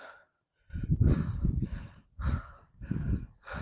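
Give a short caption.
A hiker breathing hard while climbing: two light breaths.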